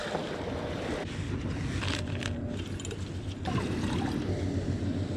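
Steady wash of wind and river water with a low, even rumble underneath.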